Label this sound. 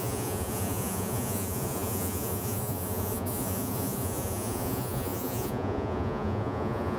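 spray gun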